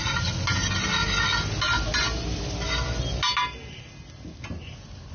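Metal ladle scraping and clicking on a large flat iron tawa, stirring an egg mixture frying in butter, with a sizzle underneath. About three seconds in come two sharp metallic clinks, then the stirring stops and only a quieter sizzle is left.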